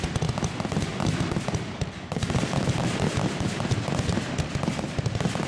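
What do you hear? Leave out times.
Aerial firework shells bursting in a dense, rapid barrage of overlapping bangs that barely lets up.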